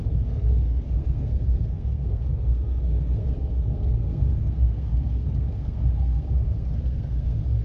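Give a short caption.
Car driving in heavy rain, heard from inside the cabin: a steady low engine and road rumble with the hiss of rain and wet tyres.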